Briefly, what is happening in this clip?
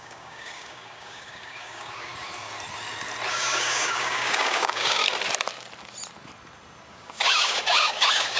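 Electric motor of a 1/8-scale RC truck (Thunder Tiger EB4 G3) whining up and down in pitch as the truck accelerates and slows, with its tyres scrabbling on loose dirt.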